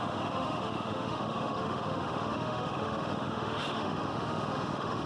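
Toro riding lawn mower's 22-horsepower Kohler 7000-series V-twin engine running steadily while the mower drives across the lawn.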